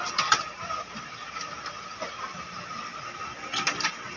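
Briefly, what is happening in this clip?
A cat's claws ticking and scraping on a mesh window screen as it climbs.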